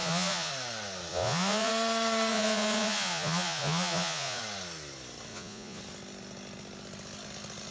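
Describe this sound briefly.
Two-stroke chainsaw cutting up tree trunks and branches, its engine pitch dipping and climbing again and again as the chain bites into the wood.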